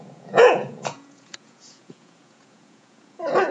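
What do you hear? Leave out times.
A mixed-breed dog whining and barking for attention.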